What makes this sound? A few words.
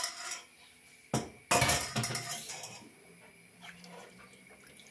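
pouring water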